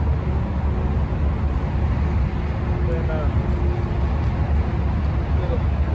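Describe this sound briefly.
Steady low rumble of interstate highway traffic, even in level throughout.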